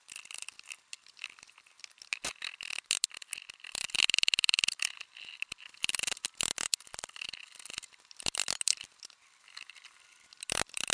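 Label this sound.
chisel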